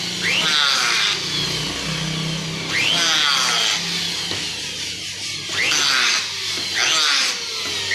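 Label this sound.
electric planer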